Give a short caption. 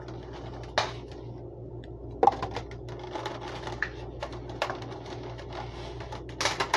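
Stiff clear plastic packaging crackling and clicking in irregular bursts as it is pulled open and off a new aluminium muffin tin.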